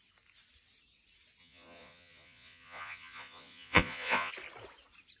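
A sharp slap into the water about four seconds in, followed by about a second of splashing, as meat is worked at a pond's surface to draw a crocodile up.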